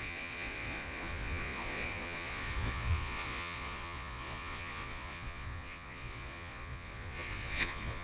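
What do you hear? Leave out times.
Rushing river water through a small whitewater rapid, heard from a kayak, with splashing paddle strokes.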